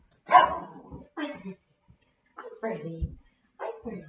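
Small dog barking in short, sharp calls, about four times, the loudest about half a second in, with dull thuds in between.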